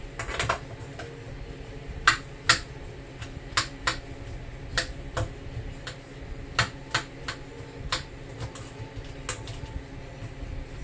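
Knife cutting cooked cabbage, its blade striking the board in sharp, irregular clicks, sometimes two close together, over a steady fan hum.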